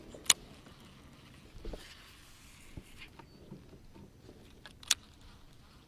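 Handling noises from a fishing kayak: two sharp clicks, about half a second in and near the end, plus a soft knock about one and a half seconds in and a few small ticks, as the paddle is put down and a baitcasting rod and reel are picked up and worked.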